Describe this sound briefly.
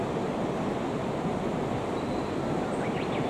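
Steady rush of a wide, fast-flowing river current over a stony bed.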